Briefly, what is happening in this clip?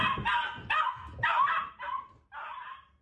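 Dogs vocalizing in several short clips.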